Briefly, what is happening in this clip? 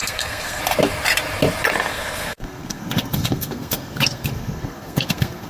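Popcorn kernels popping in a pot under a glass lid.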